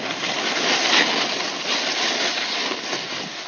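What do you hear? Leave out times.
Rushing of wind over the microphone mixed with the hiss of sliding on snow, heard while travelling down a ski slope.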